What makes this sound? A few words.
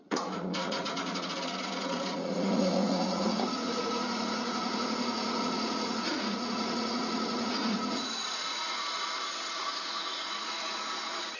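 bandsaw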